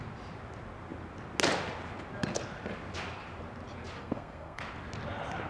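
Spikeball (roundnet) rally: a few sharp smacks of the ball being hit by hand and bouncing off the net, the loudest about one and a half seconds in, with lighter hits after it, echoing in a large indoor hall.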